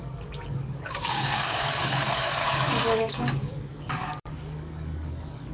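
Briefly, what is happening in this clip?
Agar-agar (china grass) strands being rinsed by hand in a steel bowl of water in a steel sink, with small splashes and sloshing.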